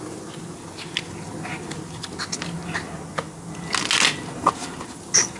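Paper tarot or oracle cards being handled and shuffled: scattered light card clicks and rustles, with a louder flurry of card noise about four seconds in.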